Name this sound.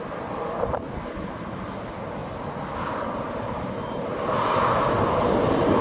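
jet engine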